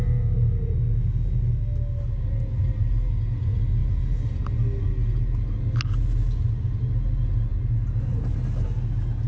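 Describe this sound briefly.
Inside an LNER Azuma high-speed train, a steady low rumble of the train running on the rails.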